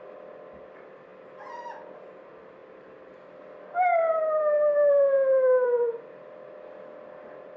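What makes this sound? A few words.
puppy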